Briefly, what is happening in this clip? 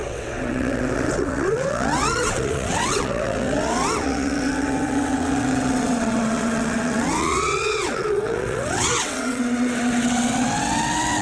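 FPV freestyle quadcopter's brushless motors and propellers whining. The pitch swoops sharply up and down again and again as the throttle is punched and cut.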